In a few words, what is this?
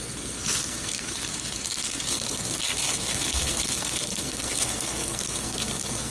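candy wrapper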